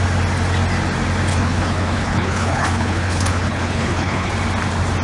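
A steady low mechanical hum under an even wash of street noise.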